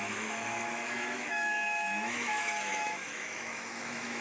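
Old cars and scooters driving slowly past in a parade, with several horn toots between about half a second and three seconds in and a brief engine rev near the middle.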